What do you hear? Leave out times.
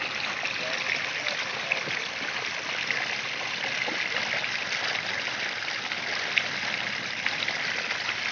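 Muddy water gushing steadily through a gap in an earthen bank and spilling into a pool, a continuous rushing, gurgling flow.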